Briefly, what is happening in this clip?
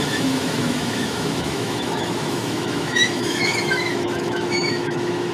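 Inside a Kotoden 1300 series electric train car (the ex-Keikyu 1000 type), a steady mechanical rumble.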